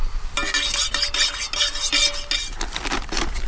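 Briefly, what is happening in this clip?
Metal utensil clinking and scraping against a camping cooking pot while food is stirred.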